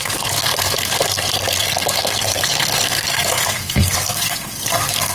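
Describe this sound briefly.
Tap water pours into a rice cooker's inner pot of glutinous rice while a hand swirls and rubs the grains.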